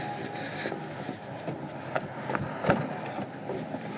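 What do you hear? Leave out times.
A vehicle driving past on the road.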